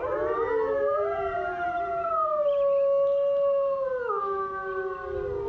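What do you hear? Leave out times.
Arctic wolf pack howling in chorus.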